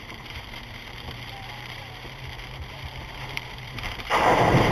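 Car interior road noise with a low hum, then about four seconds in a sudden loud rush of noise. About a second later comes a loud, steady car horn blast, which cuts off near the end.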